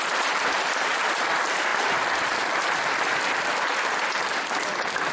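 A congregation clapping together in steady applause.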